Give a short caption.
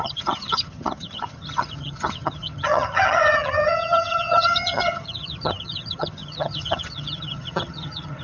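Newly hatched chicks peeping continuously in quick high chirps.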